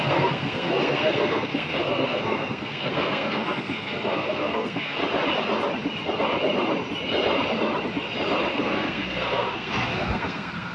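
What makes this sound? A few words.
train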